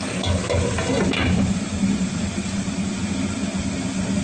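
A glass lid set down on a pan, with a few knocks and clinks in the first second and a half, then chicken simmering in its sauce under the lid with a steady hiss.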